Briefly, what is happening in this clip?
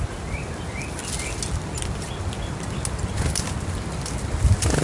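Small birds feeding at a seed feeder.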